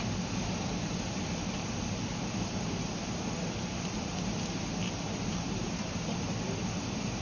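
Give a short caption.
Steady ventilation roar with a low machinery hum filling a large indoor arena, with a few faint clicks.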